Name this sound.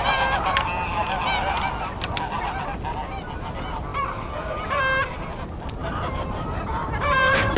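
gunshot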